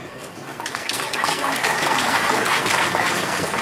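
Crowd applauding, a dense patter of handclaps that builds up about half a second in and holds steady.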